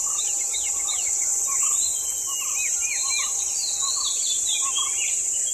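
Insects buzzing steadily in a high hiss, with several birds calling over it: quick down-sweeping whistles and short repeated lower notes.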